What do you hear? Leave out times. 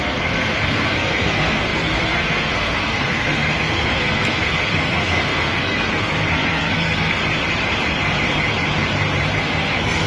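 Steady hiss of heavy rain.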